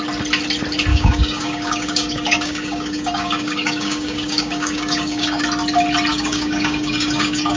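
Water dripping and trickling, many small irregular drips over a steady low hum. A single low thump about half a second in is the loudest sound.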